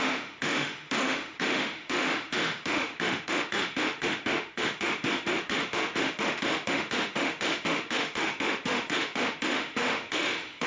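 Hammer blows on a front hub upright, driving it down onto a Gaz coilover strut tube, metal struck on metal. The strikes come about two a second at first, then quicken to a rapid run of about four a second, with a few slower blows near the end.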